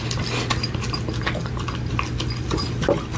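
A small dog eating soft homemade food from a plastic bowl, licking it up with quick wet smacking and small clicks. Two louder knocks come near the end.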